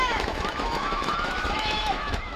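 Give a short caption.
Several high-pitched women's voices shouting and cheering over one another, rising and falling in pitch, as a goal is celebrated.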